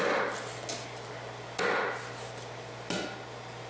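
A steel Chinese cleaver chopping raw chicken pieces on a wooden cutting board: four sharp chops, the blade striking the board about once every second or so.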